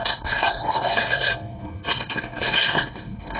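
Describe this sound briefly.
A Labrador licking a stainless steel food bowl and shoving it over a concrete floor, the bowl clanking and ringing over and over.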